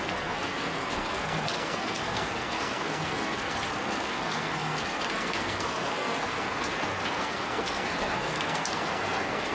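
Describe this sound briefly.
Rain falling steadily on wet stone paving slabs, drops splashing on the surface, with a few sharper single drop ticks standing out.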